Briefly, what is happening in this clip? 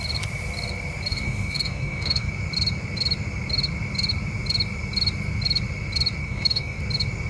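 Night insects.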